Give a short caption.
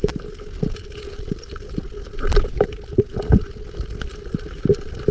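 Underwater sound through an action camera's housing: a low rumbling water noise with a steady hum, broken by frequent irregular knocks and clicks.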